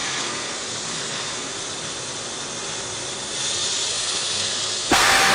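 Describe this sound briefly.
CNC oxy-fuel cutting torch hissing steadily as its gas jet cuts through steel plate.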